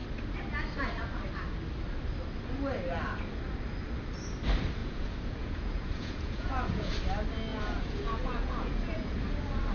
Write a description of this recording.
Walking in the Park, wind and Leaves, Dog, Binaural recordings, Sony PCM D100+ Soundman OKM II